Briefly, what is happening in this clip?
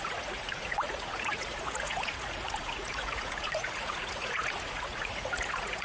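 Steady trickling water, with many small irregular splashes and drips over a constant wash.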